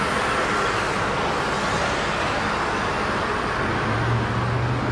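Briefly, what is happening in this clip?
Diesel locomotive engine running as a train approaches slowly, its low engine note shifting a few times over a steady background noise that grows a little louder.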